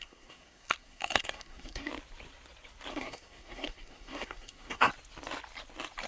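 A person chewing grilled fish close to a clip-on microphone: irregular crunching and mouth clicks, with one sharp louder click about five seconds in.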